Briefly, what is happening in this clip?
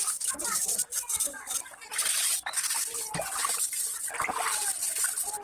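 Metal fan parts scrubbed by hand with a scourer in a basin of soapy water: repeated wet scouring strokes and splashing.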